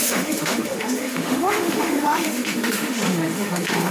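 Chatter of many children and adults talking over one another in a classroom, with scattered short clicks and rustles.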